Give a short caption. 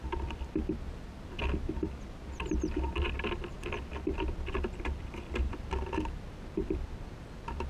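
Great tits pecking and scrabbling at a bird table close to the microphone, at fat balls in a mesh net and a suet block.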